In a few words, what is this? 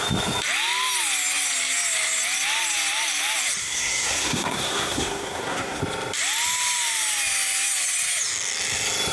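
angle grinder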